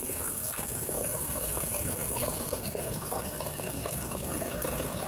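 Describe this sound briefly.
Steady trickling and splashing of water running into a garden koi pond, with small drips and plops throughout.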